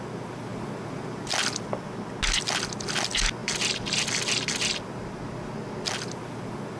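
Squishing, crunching sounds of modelling clay being kneaded and pressed: a run of short crackly bursts from about one and a half to four and a half seconds in, then one faint one near the end.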